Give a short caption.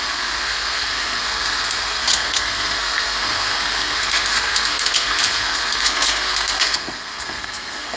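Chopped leeks and onions sizzling steadily in a frying pan.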